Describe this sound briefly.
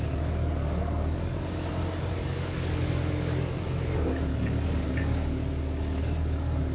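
Diesel engine of a KATO crawler excavator running steadily under working load, heard from inside the operator's cab. Its low hum holds while the tone above it shifts a few times as the arm digs mud and swings to dump it.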